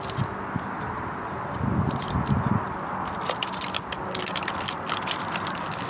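Small packet being handled and opened by hand, with a run of crinkles and light clicks from about one and a half seconds in, over a steady hum of distant motorway traffic and wind.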